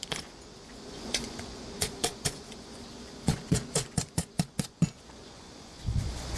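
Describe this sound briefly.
Coarse gritty potting mix of small stones and grit clicking and rattling in a small ceramic pot as a succulent clump is pressed and settled into it by hand. Scattered sharp clicks.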